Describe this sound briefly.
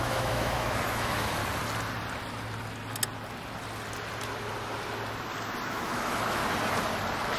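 Road traffic.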